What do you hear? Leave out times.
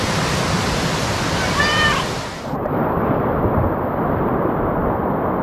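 Steady rushing of whitewater in a river rapid.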